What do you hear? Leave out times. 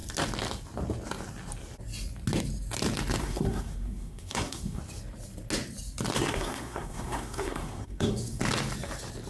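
Blocks of gym chalk crushed and crumbled by hand into loose chalk powder.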